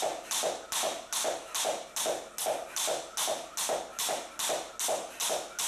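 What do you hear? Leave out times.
Jump rope skipping.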